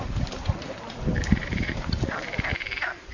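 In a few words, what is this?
frog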